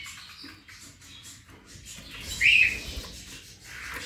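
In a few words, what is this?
canary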